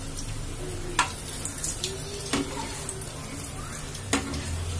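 Urad dal vadas deep-frying in hot oil in a pan: a steady sizzling hiss of oil around the puffing fritters, with three sharp clicks spaced through it.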